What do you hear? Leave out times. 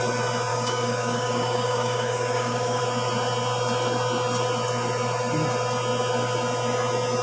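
A steady motor hum holding one unchanging pitch.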